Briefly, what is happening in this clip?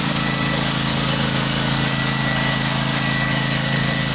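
Husqvarna M-ZT zero-turn mower's Kawasaki V-twin engine running steadily at a constant speed.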